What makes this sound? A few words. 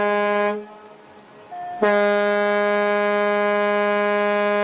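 ship's horn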